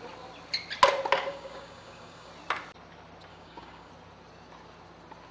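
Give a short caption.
A tennis rally: a few sharp pops of racket strings striking the ball.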